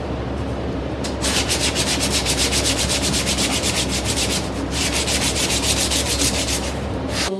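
Hand sanding a glued-up hardwood strip board: rapid back-and-forth scratching strokes, several a second, starting about a second in, with a brief pause midway, then stopping abruptly.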